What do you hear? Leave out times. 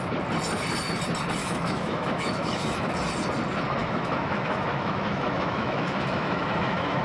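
BR Standard Class 7 'Britannia' two-cylinder Pacific steam locomotive working hard past.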